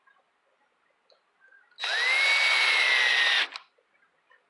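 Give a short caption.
Power drill driving screws to fasten a plastic spring-terminal block down.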